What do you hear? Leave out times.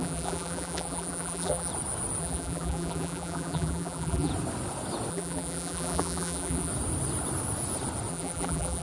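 Steady high-pitched drone of insects, one unbroken trill that swells and eases slightly, over faint low background noise.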